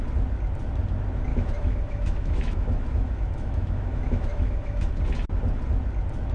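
Steady low road and engine rumble inside the cab of a Thor Axis motorhome cruising at highway speed, with a brief sharp dropout about five and a half seconds in.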